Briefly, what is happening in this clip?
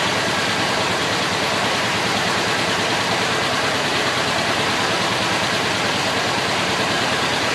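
Ford Model T four-cylinder side-valve engine running steadily at idle during its first start-up after being built.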